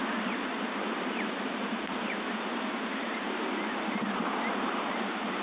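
A steady, even open-air hiss with a few faint, short high chirps of birds scattered through it.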